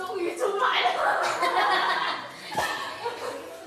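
People laughing and chuckling, loudest in the first half.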